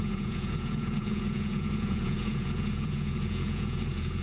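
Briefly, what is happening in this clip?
Motorcycle engine running steadily at highway cruising speed, with wind rushing over the microphone.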